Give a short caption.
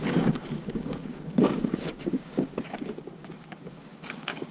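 Handling noises: irregular clicks, knocks and scraping of gear being moved about.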